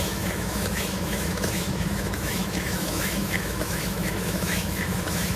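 Ball of yeast dough rolled under the palm in circular motions on baking paper: a faint, soft rubbing that repeats about two or three times a second, over a steady low hum.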